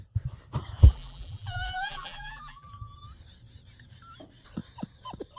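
A person's wheezing laughter: a breathy gasp, then a high-pitched squealing wheeze held for about a second and a half, trailing off into short faint gasps near the end.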